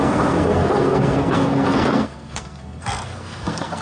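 Hotel elevator humming as its doors slide open, the hum cutting off sharply about two seconds in; a few short clicks and knocks follow.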